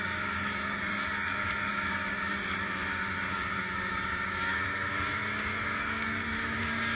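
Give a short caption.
Snowmobile engine running steadily while riding.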